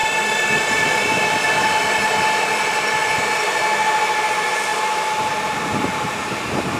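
48WE electric multiple unit running past and away along a station track: wheel and rolling noise with a steady high whine of several tones over it, loudest about one and a half to three and a half seconds in, then slowly fading.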